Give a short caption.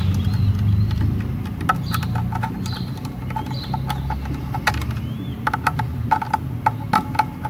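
Scattered clicks and small knocks from wires being handled at a car amplifier's terminal panel.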